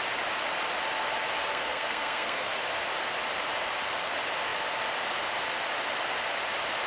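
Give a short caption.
Circular looms for woven bags running: a loud, dense, steady machine noise with a faint steady whine.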